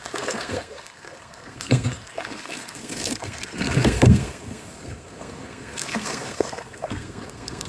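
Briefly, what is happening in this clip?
Canoe paddling on a river: uneven swishes and splashes of paddle strokes in the water.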